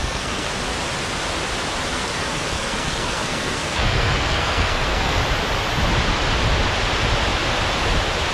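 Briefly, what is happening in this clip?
Waterfall rushing down over a rocky cascade, a steady roar of falling water.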